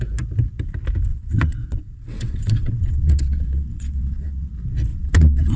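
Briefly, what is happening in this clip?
Irregular metallic clicking and rattling as a wire retaining pin is worked out of the brake pedal arm with pliers, over low bumping from hands moving under the dashboard.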